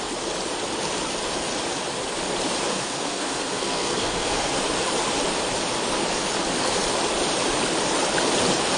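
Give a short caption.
Shallow river riffle running over stones: a steady rush of water, slowly growing a little louder.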